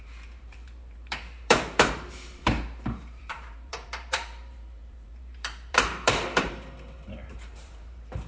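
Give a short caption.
Scattered metal clunks and clicks as a stainless steel wall oven's door is handled and a screwdriver is worked at its frame, in short clusters of knocks with pauses between, over a steady low hum.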